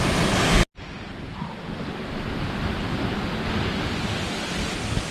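Steady rushing of falling water. It breaks off abruptly just before a second in, then resumes a little quieter and slowly grows louder.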